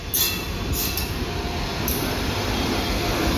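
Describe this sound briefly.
Indian Railways WAP-7 electric locomotive and its coaches rolling past as the train arrives, with a continuous rumble of wheels on the rails.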